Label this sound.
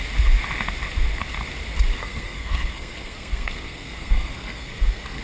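footsteps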